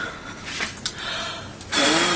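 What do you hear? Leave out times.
A person blowing hard at lit candles to put them out: about four forceful puffs of breath.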